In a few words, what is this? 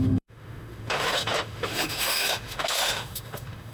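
dishes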